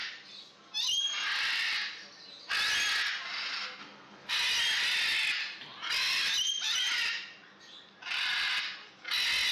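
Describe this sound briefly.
Sun conure screeching.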